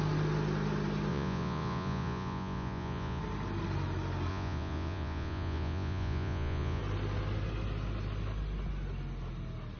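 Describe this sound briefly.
Farmtrac 6050C 4WD tractor's diesel engine running under load as it works through deep mud with a rotavator.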